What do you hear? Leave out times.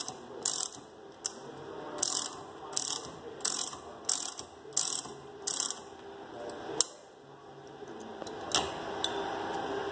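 Scattered clicks and knocks.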